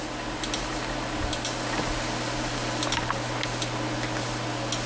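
A few light, irregularly spaced clicks from working a computer as its on-screen map is zoomed in, over a steady low electrical hum.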